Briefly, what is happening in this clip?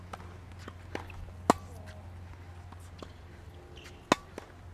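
Tennis balls struck by racquets and bouncing on a hard court during a rally: a string of sharp pops.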